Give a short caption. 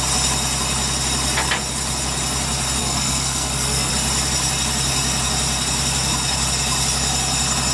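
Tracked rice combine harvester's diesel engine idling steadily.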